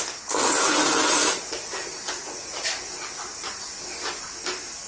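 A person slurping thin wheat noodles (janchi guksu): a short slurp, then a louder one lasting about a second, followed by soft clicking mouth sounds of chewing.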